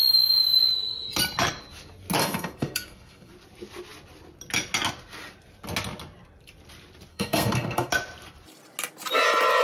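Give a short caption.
Dishes being washed by hand in a stainless-steel sink: ceramic bowls and plates clinking and knocking against each other at irregular moments, with water noise.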